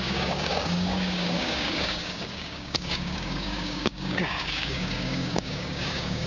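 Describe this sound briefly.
Jeep engine running at low revs.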